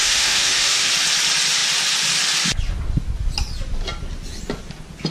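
Meat sizzling in a large wok over a wood fire, a loud steady hiss that cuts off suddenly about two and a half seconds in. It is followed by a few light clinks and knocks of plates and cookware.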